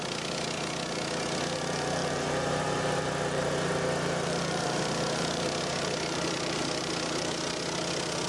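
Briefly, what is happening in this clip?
1997 Vermeer SC252 stump grinder running under load.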